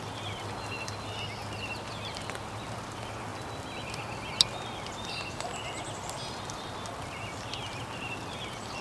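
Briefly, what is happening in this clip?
Small songbirds chirping and twittering in quick, overlapping short notes over a steady outdoor hiss.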